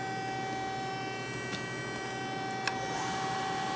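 Hyundai-Kia SKT-160A CNC lathe with its spindle and 3-jaw chuck turning, giving a steady electric whine and hum. There is a single sharp click about three seconds in.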